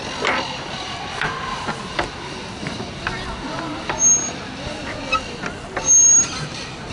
Soundscapes > Urban
20251118 CasaBloc HajraAllisonEsmeralda
Urban Ambience Recording in collab IE Tramunta, Barcelona, Novembre 2025. Using a Zoom H-1 Recorder. In the context of "Iteneraris KM.0" Project.
SoundMap, Ambience, Urban